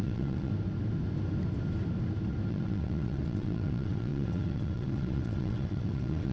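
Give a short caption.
Boeing 777-300ER cabin noise while taxiing after landing: a steady low rumble of the engines at idle and the wheels rolling on the pavement, with a faint steady whine above it, heard from inside the cabin.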